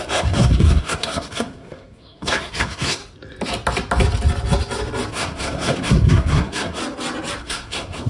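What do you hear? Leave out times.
Hand-held plastic scraper scraping quickly back and forth over a kitchen worktop and the chipboard edge of the sink cut-out, with a few short pauses, to clear off residue left after the old sink was removed.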